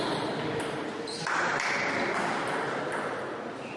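Two sharp taps of a celluloid table tennis ball bouncing, about a third of a second apart, each with a short ringing tail, over faint background voices.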